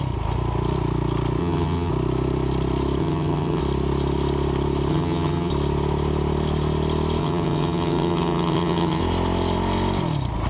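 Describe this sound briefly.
ATV (quad bike) engine running under throttle while riding.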